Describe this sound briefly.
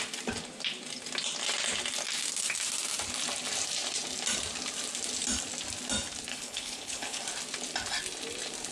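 Egg-dipped bread frying in hot oil in a pan: a steady sizzle with frequent sharp crackles from the spitting oil.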